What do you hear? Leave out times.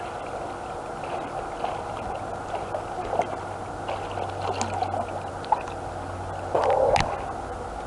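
Muffled pool water sloshing and gurgling against a camera held at the water surface, with small bubbly ticks, as a swimmer comes toward it underwater.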